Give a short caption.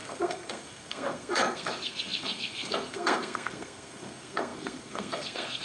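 Scattered metal clinks and knocks of a wrench and pulley parts as a V-belt is worked over the PTO clutch pulley.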